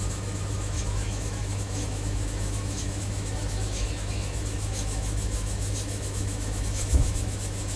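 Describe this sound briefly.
Colored pencil shading on paper in rapid back-and-forth strokes, over a steady low hum.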